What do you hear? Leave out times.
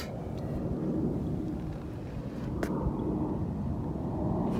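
Low outdoor background rumble that slowly swells and fades, with a few faint clicks scattered through it.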